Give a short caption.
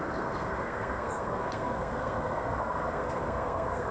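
Rural outdoor ambience: birds chirping on and off.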